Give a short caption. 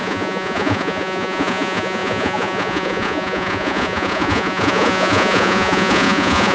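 Sea surf washing in over rocks and sand, a continuous rush of water.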